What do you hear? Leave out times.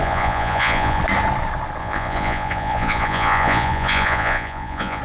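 Metal ladle stirring thick, simmering mutton curry in a kadhai, clinking and scraping against the pan several times.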